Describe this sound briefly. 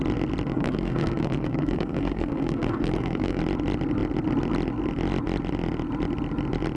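Wind buffeting the microphone and wheels rolling on a cracked concrete path: a steady rumble with frequent short knocks and rattles as the wheels cross cracks and slab joints.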